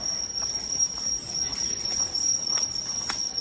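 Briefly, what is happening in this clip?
Night insects singing: one steady, unbroken high-pitched trill, over the soft background hum of the street.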